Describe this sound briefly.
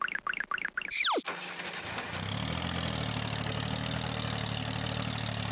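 A quick run of light chirping ticks ends in a falling whistle.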